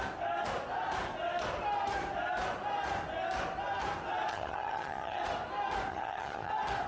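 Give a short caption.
A crowd of men chanting together while beating their chests with open hands in matam, the strikes keeping a steady, fast rhythm under the massed voices.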